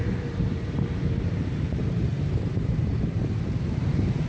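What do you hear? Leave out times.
Street traffic: a motor vehicle's engine running close by over a steady low rumble.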